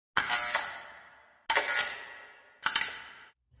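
Three sudden clicking hits, evenly spaced about a second and a quarter apart, each a quick cluster of sharp clicks that rings out and fades over about a second.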